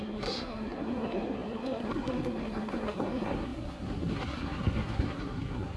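Wind buffeting the microphone on a mountain bike riding down a trail, over a steady rumble from the tyres and bike on rough ground, with a few short rattles and clicks.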